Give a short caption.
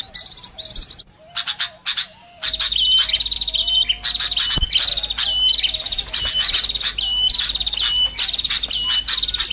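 Many birds chirping and calling at once in a dense chorus, one of them repeating the same short note over and over.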